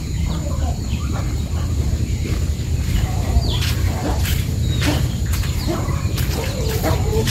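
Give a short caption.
Domestic fowl clucking and calling in short, scattered notes, with a few sharp clicks and a steady low rumble underneath.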